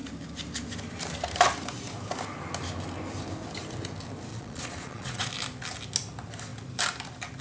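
Paper rustling and scraping as a card is pushed into a tight paper pocket, with scattered light clicks and taps, one sharper tap about a second in and a run of them near the end.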